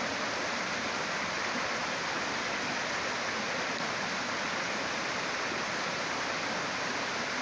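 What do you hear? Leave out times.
Shallow stream flowing over rocks: a steady rushing of water, with a few faint ticks.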